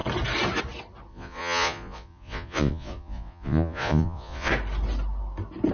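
Corrugated cardboard being handled: the box-like stand scraping and rubbing across the tabletop, then several short rustles and knocks as a cardboard side panel is folded up into place.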